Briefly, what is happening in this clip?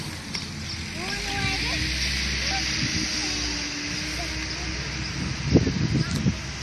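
Inline skate wheels rolling and clicking on asphalt under a steady rushing noise, with faint children's voices now and then.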